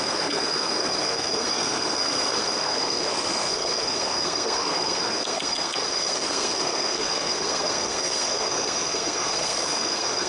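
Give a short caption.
Stream water running steadily over rocks.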